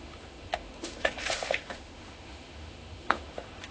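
Diced potatoes and celery pushed by hand off a plate and dropping into a pot of hot water: a few soft plops, taps and scrapes, bunched together between about one and two seconds in, then one sharper tap a little past three seconds.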